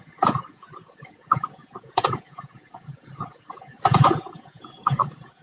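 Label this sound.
clicking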